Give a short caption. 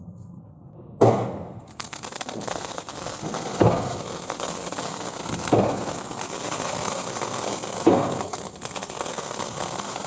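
Sunshine-brand 12-shot sky shot firework cake firing.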